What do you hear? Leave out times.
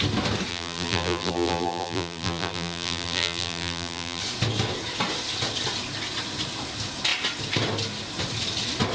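Pots, dishes and metal utensils clinking, scraping and knocking over a steady hiss, with one sharp knock late on as the loudest sound.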